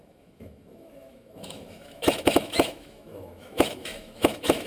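Airsoft gun shots: sharp cracks fired in quick semi-automatic strings, four in half a second about two seconds in, a single shot, then another string of four or five near the end.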